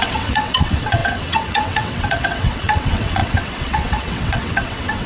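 Bamboo wind chime clacking in the breeze: its hollow tubes knock together in quick irregular strikes, each with a short hollow tone, growing sparser toward the end. Wind rumbles on the microphone underneath.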